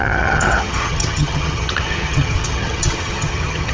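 Scattered light clicks of a computer mouse, a few a second at most. A faint steady tone is heard in the first second.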